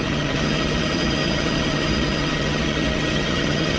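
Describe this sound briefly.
Helicopter turbine and rotor noise heard from inside the cabin in steady cruise: a constant rushing drone with several high, steady whines layered over it.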